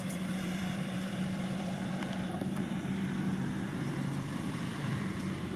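Steady low hum of an engine running, dropping a little in pitch about halfway through.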